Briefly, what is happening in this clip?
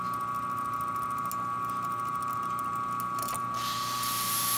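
Drill press running, its motor giving a steady hum and whine while the bit drills into a stainless steel rail lubricated with cutting oil.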